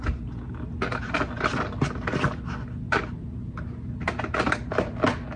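Hard plastic toy pet carrier being handled and opened: an irregular string of light plastic clicks, knocks and rattles.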